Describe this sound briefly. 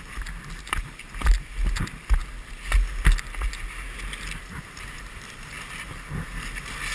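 Skis hissing and scraping over packed snow at speed, with a steady low wind rumble on the microphone.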